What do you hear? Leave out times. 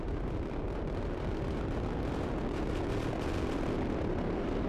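Space Shuttle launch: the main engines and solid rocket boosters at ignition and liftoff, a loud, steady roar.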